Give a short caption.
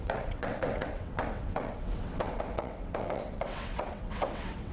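Chalk writing on a blackboard.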